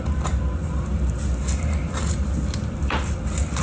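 A knife cutting into a barbecued brisket on a wooden cutting board: faint scrapes and ticks, with one sharp knock of the blade on the board about three seconds in, over a low steady hum.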